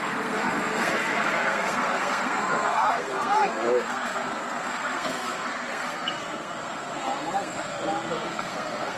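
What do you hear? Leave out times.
Outdoor background of indistinct people's voices over steady traffic noise.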